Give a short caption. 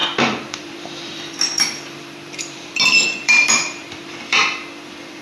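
Porcelain cups and saucers clinking against each other and against a metal serving tray as they are handled and set down.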